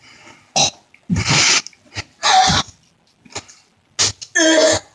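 A boy gagging and coughing in about five harsh bursts, the loudest near the end, retching at the taste of fried salmon-skin chips.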